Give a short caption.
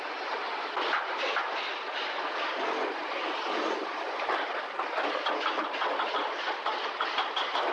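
Car assembly-line factory noise: a steady din thick with metallic clatter and knocks.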